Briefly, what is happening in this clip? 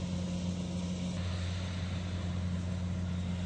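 Kubota DC68G combine harvester running steadily as it cuts ripe rice: a steady low engine drone.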